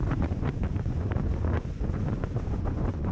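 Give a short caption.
Wind buffeting the microphone of a camera on a moving car: a heavy, steady rumble with constant irregular crackles and gusts.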